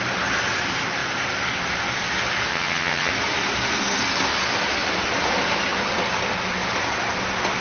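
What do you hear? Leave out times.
OO gauge model trains running on the track, including a model Class 58 diesel locomotive hauling coal wagons.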